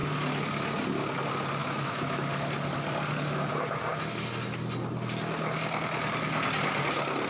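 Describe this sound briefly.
Electric-motor-driven drum wood chipper running while chipping sawmill waste wood fed into its hopper: a steady machine hum over a continuous rushing noise.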